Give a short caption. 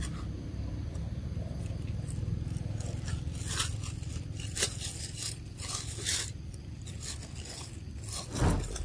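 Irregular crunches, scrapes and tearing sounds of macaques gnawing and tearing at whole mangoes, among rustling in grass and dry leaves.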